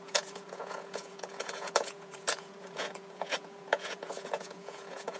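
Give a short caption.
Craft knife blade scratching and cutting through grey cardboard on a cutting mat.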